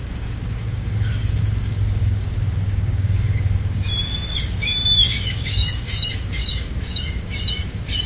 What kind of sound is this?
crickets chirping (with birds and other bugs)
This is a part two to the first version I made. This one has a lot more going on but sounds really awesome! Can't wait to see how you guys use this in your projects.
ambiance, ambience, ambient, birds, bug, bugs, chirp, chirping, cricket, crickets, evening, field-recording, forest, general-noise, insect, insects, nature, night, seagull, summer